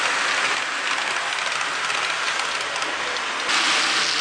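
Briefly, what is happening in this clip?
HO scale model train rolling along its track, a steady hiss-like running noise of wheels on the rails.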